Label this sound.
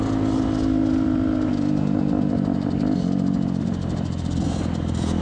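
motorcycle engine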